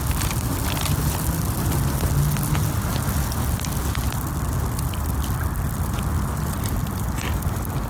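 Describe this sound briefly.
Wood campfire burning.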